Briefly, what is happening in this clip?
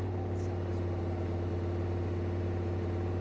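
1970 Chevelle SS's 454 cubic-inch LS6 big-block V8 running through its dual exhaust.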